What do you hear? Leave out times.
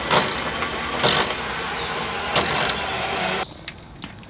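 Cordless drill fixing ash cladding boards to a timber frame: about a dozen short, sharp bursts spread irregularly.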